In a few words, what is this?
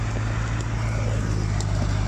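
pickup truck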